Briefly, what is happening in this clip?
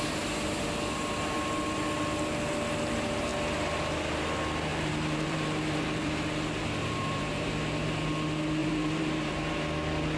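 Wood-plastic composite profile extrusion line running.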